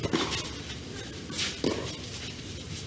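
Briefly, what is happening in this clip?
Tennis ball being struck back and forth with racquets in a baseline rally.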